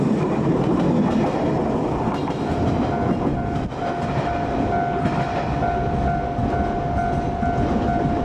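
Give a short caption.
Japanese level-crossing warning bell ringing on and on.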